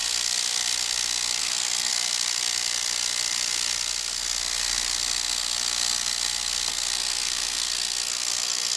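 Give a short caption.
Ultrasonic cleaner running.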